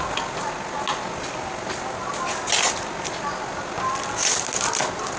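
Small cardboard box handled and pried open by hand: scattered sharp clicks and taps with short scraping rustles of cardboard, the longest scrape about three-quarters of the way through.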